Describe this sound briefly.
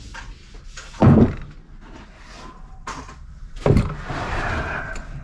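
Hammer blows on wood framing, in several bursts of quick strikes with single knocks between, the longest a run of about eight blows.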